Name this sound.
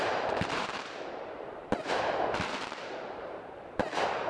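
fireworks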